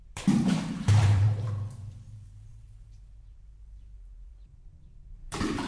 Resonant spaces (wells) activated with the droping of small rocks. Recorded with a pair of stereo matched primo 172 mics into a SD mixpre6.
Portugal, 9 August 2017, 11:20